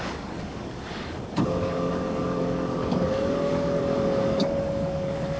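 A car's small electric motor starts with a click about one and a half seconds in and runs with a steady whine. The whine lifts slightly in pitch partway through, and the motor stops with a click near the end.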